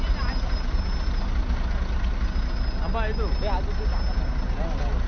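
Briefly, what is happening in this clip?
A bus engine idling with a steady low rumble.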